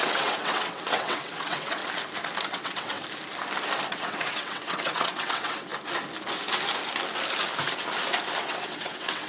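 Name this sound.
aluminium foil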